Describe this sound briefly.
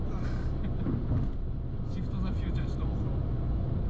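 Steady cabin noise of a Fiat 500 1.2 with manual gearbox cruising at expressway speed: the low drone of its small four-cylinder engine mixed with tyre and road noise, heard from inside the car.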